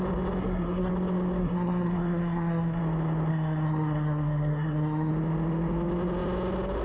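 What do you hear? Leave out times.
Motorcycle engine running under way, with steady wind and road noise.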